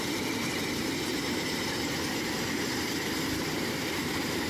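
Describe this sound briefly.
Kubota rice combine harvester running under load as it cuts rice, a loud steady mix of engine and machinery noise.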